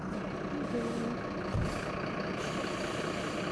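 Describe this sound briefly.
Steady hum of idling vehicle engines.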